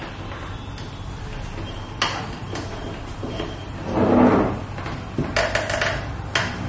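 Head of a desktop inspection lamp being tilted by hand on its pivot joint: a series of sharp clicks and knocks, with a louder scraping noise about halfway through.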